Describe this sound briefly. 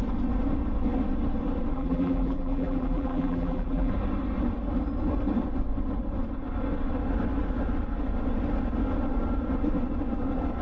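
JR West 221 series electric train running between stations.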